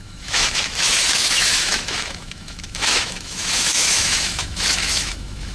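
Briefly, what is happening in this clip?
Twig broom sweeping the ground: two long scratchy swishes.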